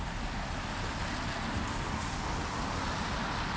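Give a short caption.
Road traffic: cars passing on the street one after another, each swelling and fading as a hiss.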